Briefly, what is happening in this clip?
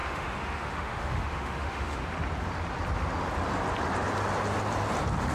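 City street traffic.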